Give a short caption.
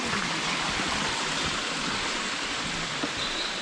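Mountain stream rushing steadily over rocks below a footbridge.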